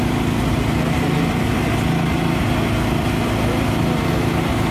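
An engine running steadily, a constant drone without change in speed.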